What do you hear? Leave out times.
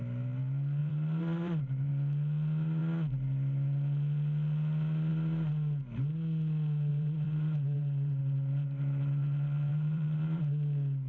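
A 125cc supermoto pit bike's single-cylinder engine at racing pace, heard from on board: the pitch climbs again and again under acceleration, breaks off sharply several times as gears change or the throttle is chopped, and sinks as the bike slows into corners.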